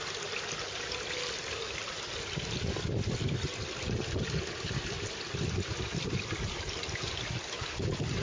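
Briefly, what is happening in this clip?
Water trickling and pouring from a pipe outlet into a garden fish pond, steady throughout, with several short low rumbles.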